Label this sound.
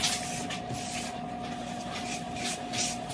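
wiping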